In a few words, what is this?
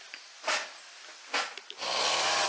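chainsaw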